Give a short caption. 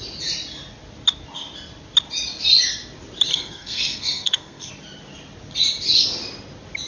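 Peach-faced lovebird chick making high, squeaky chirps in scattered bursts.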